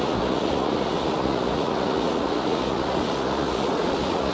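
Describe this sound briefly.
Ocean surf breaking and washing up the beach, with wind buffeting the microphone.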